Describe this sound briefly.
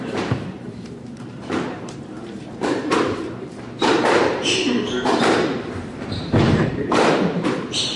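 Squash rally.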